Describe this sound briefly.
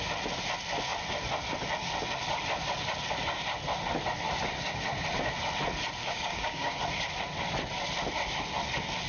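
Bulleid Pacific steam locomotive pulling a train away while enveloped in escaping steam: a continuous loud hiss of steam.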